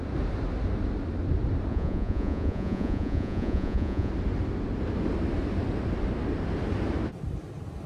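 Pacific Ocean surf washing over coastal rocks, with wind buffeting the microphone. The sound drops suddenly to a quieter level near the end.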